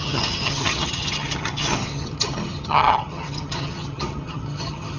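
Eating sounds from a cooked lobster being pulled apart by gloved hands and chewed: scattered clicks and short crackles of shell and meat, over a steady low electrical hum.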